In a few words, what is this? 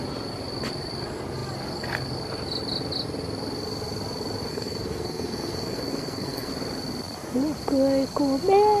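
insect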